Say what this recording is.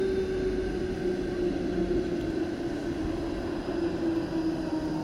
Sound effects > Vehicles
A tram slowing by in Tampere, Finland. Recorded with OnePlus Nord 4.
tram, transport, vehicle